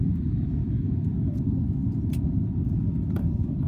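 Steady low rumble of a passenger jet's cabin in the climb, the engines and airflow heard from inside. Two brief clicks come a little past the middle.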